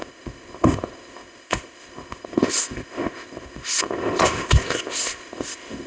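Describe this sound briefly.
Axe splitting firewood on a stump chopping block: sharp knocks at irregular intervals, about eight in all, with quieter crunching of footsteps in snow and split pieces being handled between the strikes.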